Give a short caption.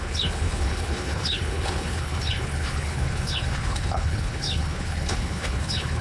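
Honda CR-V moving slowly out of a parking spot, with a steady low engine hum.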